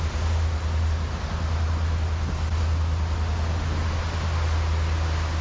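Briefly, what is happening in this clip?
Sportfishing boat's engines running steadily under way, a constant low drone, with water rushing past the hull and wind on the microphone.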